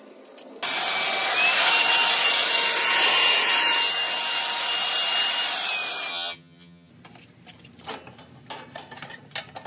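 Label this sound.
power drill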